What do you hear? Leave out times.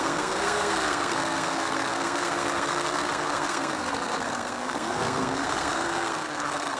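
Model aircraft's motor and propeller heard from the onboard camera, a buzzing whine whose pitch rises and falls with the throttle.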